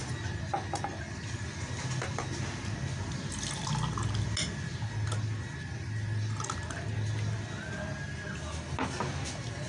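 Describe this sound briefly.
Milk soda being scooped from a glass bowl and poured into drinking glasses: liquid sloshes and trickles, with a glass and a ladle clinking against the glassware. Four sharp clinks stand out.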